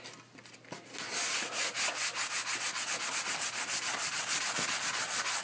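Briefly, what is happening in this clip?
Sandpaper rubbed by hand over the shaft of a composite Bauer Total One NXG hockey stick in rapid back-and-forth strokes, scuffing the finish before spray painting, with a few short pauses.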